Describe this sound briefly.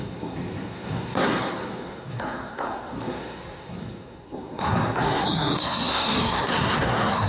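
Table tennis ball clicking off bats and the table in quick rallies, the hits echoing in a large hall, with voices in the background.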